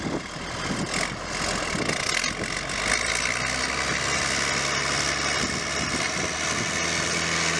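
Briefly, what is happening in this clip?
The International six-cylinder turbo diesel engine of a 1982 International I-5288 tractor running at a steady idle.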